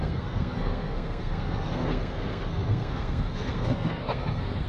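Tornado winds blowing hard and steadily, with heavy wind buffeting on the microphone.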